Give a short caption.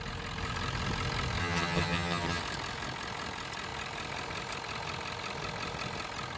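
Ford 7.3L Powerstroke turbo-diesel V8 idling steadily with the hood open.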